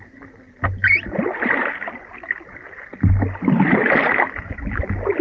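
Kayak paddle strokes in water full of floating brash ice: splashing in two stretches, about a second in and again from about three seconds in, the second one longer.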